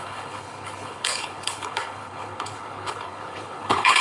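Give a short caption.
A cardboard cake box being opened and handled: scattered taps, scrapes and rustles.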